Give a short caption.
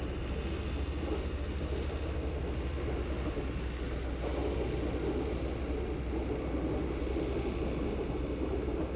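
Steady low rumble of the heavy rail transporter and its locomotive moving the upright Titan IV rocket along the tracks.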